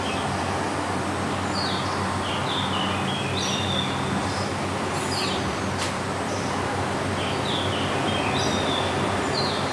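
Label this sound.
bird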